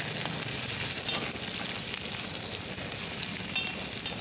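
Sliced shallots, garlic, chillies and galangal sizzling in hot oil in a pan while being stirred, with a steady hiss and a few small clicks; the oil is spitting.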